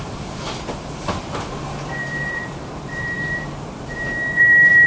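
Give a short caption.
A tram's door-closing warning beeping, a high tone in short beeps that becomes almost continuous.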